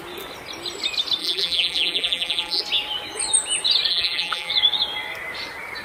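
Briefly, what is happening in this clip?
Garden birdsong: several small birds singing and chirping.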